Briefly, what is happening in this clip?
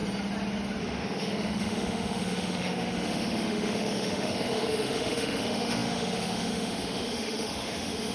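Factory-floor machinery running.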